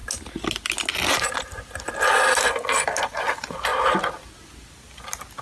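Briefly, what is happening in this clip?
Close-up handling of a red patent-leather Bebe handbag: its gold metal chain links clinking, long fingernails tapping and rubbing on the glossy surface, and its zipper being worked open. The sounds come as a run of sharp clicks and scratches.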